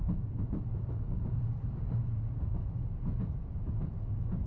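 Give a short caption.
Metre-gauge Chemins de Fer de Provence diesel railcar under way, heard from the cab: a steady low running drone with frequent irregular clicks and knocks from the wheels on the track.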